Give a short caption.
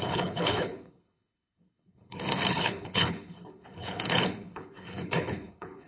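A metal shave hook scraping old paint off the edge of a wooden door in long strokes.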